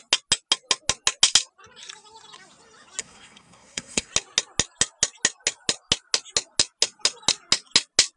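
Hammer tapping small nails into a wooden table leg, quick light strikes about five or six a second, in two runs with a pause of about two seconds between them.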